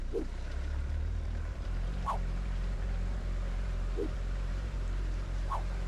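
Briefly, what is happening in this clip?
Mitsubishi Pajero 4x4's engine running steadily in low-range four-wheel drive.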